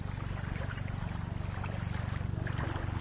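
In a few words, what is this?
lapping water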